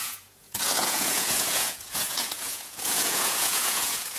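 Styrofoam and plastic packing material being pulled out of a cardboard box and handled: a dense, continuous rustling that starts in earnest about a second in.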